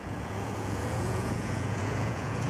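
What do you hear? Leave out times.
Road traffic.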